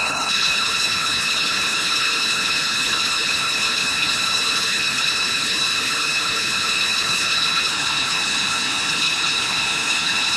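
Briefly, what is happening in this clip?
Steady high-pitched jet turbine whine over a rushing hiss, as of jet engines running on an airfield flight line. Its tone and level shift slightly a few times.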